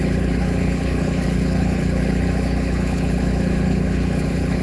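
An engine idling steadily: a low, even hum that does not change.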